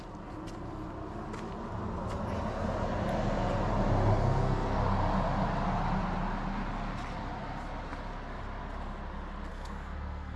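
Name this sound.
car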